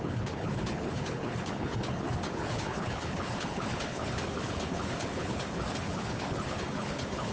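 DLG FMQF 1480 high-speed automatic flute laminator running at about 9,400 sheets an hour: a steady mechanical din with a regular clicking of about three a second.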